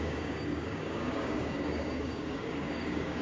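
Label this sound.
vacuum cleaner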